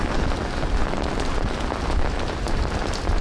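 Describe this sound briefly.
Heavy rain pouring down, with a dense hiss of rain on the ground and many sharp close drop impacts.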